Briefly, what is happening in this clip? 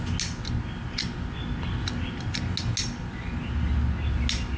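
New small-engine carburetor's throttle lever flicked back and forth by hand, giving about seven sharp metallic clicks at irregular intervals.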